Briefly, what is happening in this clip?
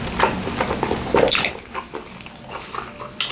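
Close-miked wet chewing and biting of soft, chewy tapioca meatballs (bakso aci) in spicy broth, with smacking mouth sounds.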